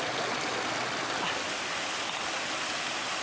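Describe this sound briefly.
Mountain stream rushing over stones and spilling over a log, a steady noise of running water.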